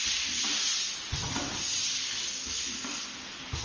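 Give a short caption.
Wet wipe packing machine running.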